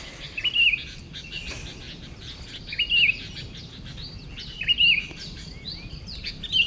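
A bird repeating a short chirping phrase about every two seconds, four times, over fainter chirps of other birds.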